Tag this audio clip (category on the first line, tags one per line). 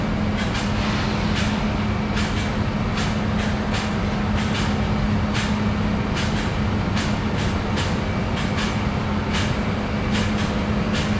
Soundscapes > Urban
grinding
machine
sbahn
industrial
sparks
railway
soundscape
clang
night
metal
Berlin
train
slow
maintenance
ambient
rail